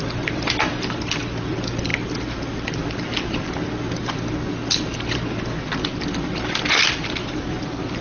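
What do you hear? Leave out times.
Irregular light clicks and taps of chopsticks and a plastic food bowl while a kitten is hand-fed.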